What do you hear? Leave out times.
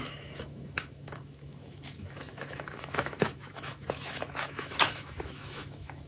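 Card-and-plastic packaging of a pop-it fidget toy being torn and pulled open by hand.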